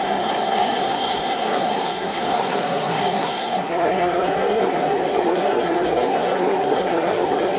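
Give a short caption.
Bench grinder motor running with a steady hum while rusty steel bayonet parts are pressed against the spinning wheel, giving a harsh grinding noise that comes and goes as the metal touches.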